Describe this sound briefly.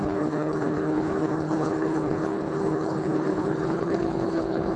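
Brushless motors of a micro quadcopter (18-11 2000 kV motors with 5030 Gemfan propellers) whining, heard from on board. The pitch dips and climbs again and again as the throttle changes during the flight.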